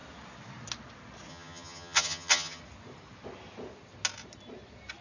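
Small river pebbles clicking against each other as they are handled in the hand: scattered sharp clicks, loudest in a quick cluster a little past two seconds in.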